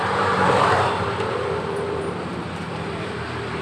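A motor vehicle's engine running steadily, swelling briefly about a second in and then settling back.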